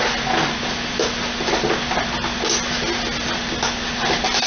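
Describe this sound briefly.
Cardboard box and a sleeved print being handled: irregular rustling, crinkling and light scrapes and taps, over a steady faint hum.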